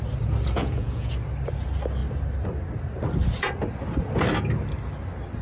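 The rear extended-cab door of a 2000 Chevrolet Silverado 2500 HD being pushed shut: a knock, then a loud slam about four seconds in as the door latches.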